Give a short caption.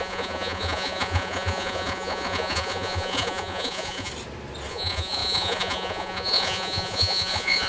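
Heavy diesel machinery running steadily under load, with high metal-on-metal squealing and clanking from its running gear.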